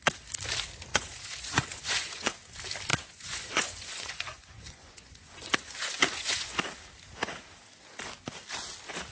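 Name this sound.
hoe digging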